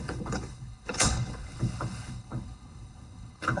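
Light clicks and knocks of something being handled, with one sharp click about a second in.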